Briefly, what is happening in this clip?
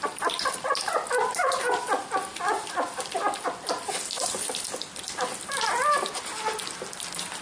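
Litter of 22-day-old puppies eating gruel from a bowl at their first solid feed: wet lapping and smacking clicks.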